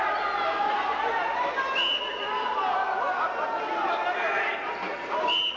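Chatter of many voices in an arena crowd, talking over one another. Two short high-pitched steady tones, one about two seconds in and one near the end.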